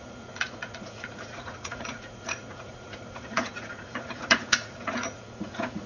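Irregular light clicks and taps of small hardware and a circuit board being handled and fitted onto a stack of metal plates, loudest around four and a half seconds in.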